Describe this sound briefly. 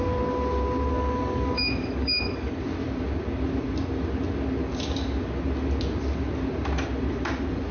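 CNY E900 computerised embroidery machine beeping.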